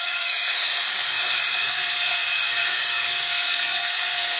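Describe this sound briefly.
SDS rotary hammer running with a dry core bit, cutting a hole into a wall. A loud, steady tool noise with a constant whine that holds unbroken throughout.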